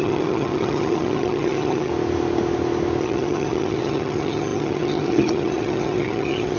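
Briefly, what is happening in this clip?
A steady mechanical hum throughout, with birds chirping in short bursts at several points and a few sharp clicks scattered through, the clicks fitting a computer mouse being clicked as web pages are changed.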